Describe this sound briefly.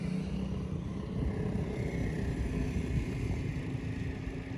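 Road traffic: motor vehicle engines running and passing, over a steady low noise.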